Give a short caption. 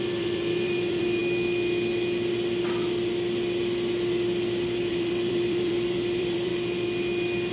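DeWalt shop vacuum running steadily, with a constant motor hum over the rush of air.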